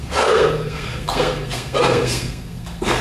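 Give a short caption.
A man breathing hard from exertion during burpees and push-ups.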